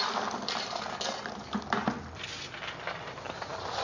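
Freeze-dried saltwater taffy pieces sliding off a metal tray and tumbling into a plastic 5-gallon bucket: a continuous light, dry rattle with a few sharper clicks.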